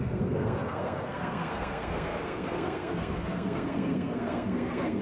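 A Dassault Mirage 2000-5 fighter flying past, its single SNECMA M53-P2 turbofan giving loud, steady jet noise.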